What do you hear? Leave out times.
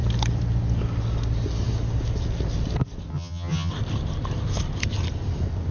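A steady low engine drone runs throughout, with scattered scrapes and clicks from a fillet knife cutting a tripletail's fillet off the rib cage on a cleaning board.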